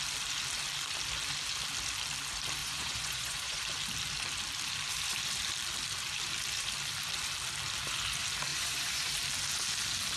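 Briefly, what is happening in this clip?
Flour-coated chicken wings frying in hot oil.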